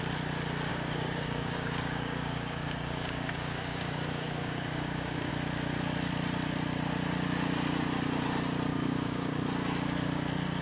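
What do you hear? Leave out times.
REDVERG RD-SB60/950BS-E two-stage snowblower's engine running steadily under load as the machine clears snow and throws it from the chute.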